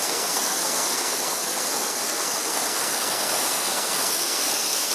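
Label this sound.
river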